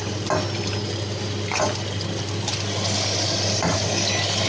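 Thick yogurt-marinated chicken being scraped from a bowl with a wooden spoon into a stainless pan of melted butter: a few short knocks and wet plops. A faint sizzle builds from about three seconds in as the chicken meets the hot butter.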